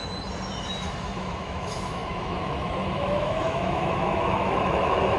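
Sydney Trains Waratah electric train pulling away, its motors starting a rising whine about halfway through as it gathers speed and grows louder. A short click comes right at the start.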